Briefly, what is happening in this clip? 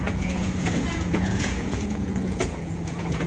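Inside an Alexander Dennis Enviro500 MMC double-decker bus.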